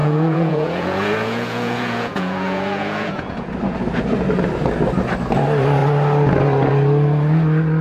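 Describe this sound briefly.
Ford Fiesta WRC rally car's turbocharged four-cylinder engine at full throttle on a hill climb, its pitch rising and dropping again and again as it shifts through the gears and brakes for the bends.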